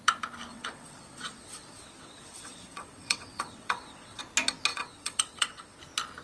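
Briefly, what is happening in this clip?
Wrench clicking and clinking on the steel bolts of a crop sprayer's caster wheel mount as the caster is unbolted: irregular metal ticks and clinks, with a few louder knocks and one short metallic ring.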